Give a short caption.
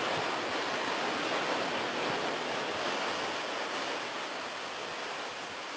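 Sea surf washing on a sandy beach.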